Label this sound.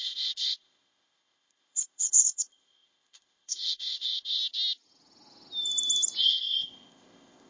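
chickadee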